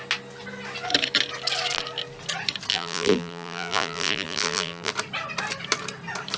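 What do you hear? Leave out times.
Electric cords and plastic plugs rustling and clattering as a hand rummages through a box of cables to pull out a mains plug, with irregular clicks and knocks over a faint steady hum.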